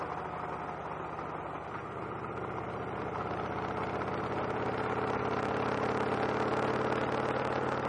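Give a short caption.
Victory Cross Roads motorcycle's V-twin engine running under way on the road, with wind rush over the bike.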